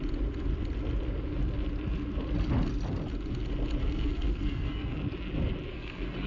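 Wind buffeting the microphone of a moving bicycle, a steady low rumble with rolling noise.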